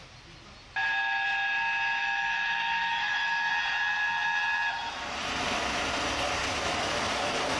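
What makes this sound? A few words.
steam locomotive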